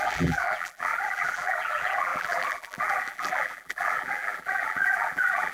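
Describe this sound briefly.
A pack of Serbian hounds giving tongue on a hare's trail.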